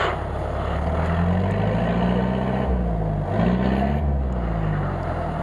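Asia Rocsta 4x4's engine revving up twice under load, pitch climbing, dipping briefly, then climbing again before dropping back, as the vehicle strains while hung up on a fallen log.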